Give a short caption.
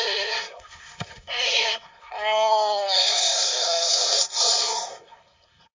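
Long, drawn-out voice-like tones, heavily pitch-shifted by video effects. Four of them, each sliding slowly down in pitch.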